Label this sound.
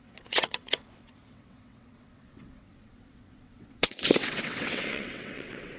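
rifle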